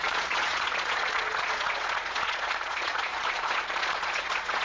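Audience applauding, with many hands clapping in a dense, steady patter.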